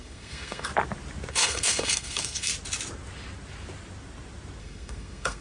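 Plastic spoon scraping in a plastic candy tray and rolling a scoop of whipped candy through a cup of candy sprinkles: a second or so of light scratchy crackling about one and a half seconds in, with a few soft clicks before and one near the end, otherwise near silence.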